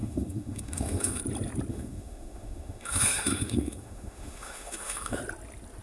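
Shallow floodwater sloshing and splashing around the legs of people wading through it, with a louder stretch of splashing about three seconds in.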